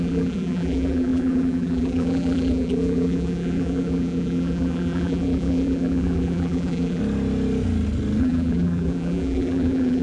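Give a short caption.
Can-Am Outlander XMR 850 ATV's V-twin engine running under throttle. Its pitch drops and climbs back several times as the throttle is eased off and opened again.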